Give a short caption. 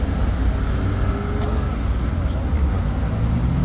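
Street traffic: vehicle engines running and passing, a steady low rumble.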